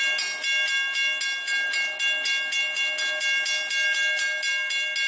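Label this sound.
bell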